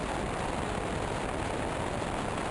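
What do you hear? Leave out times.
Steady loud rush of an electric passenger train running at speed, heard from an open window, with wind buffeting the microphone.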